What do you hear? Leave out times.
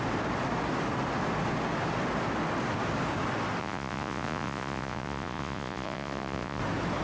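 Steady rushing background noise with no speech, even in level throughout.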